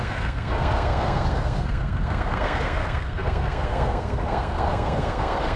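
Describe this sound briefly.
Wind buffeting the camera microphone of a downhill skier.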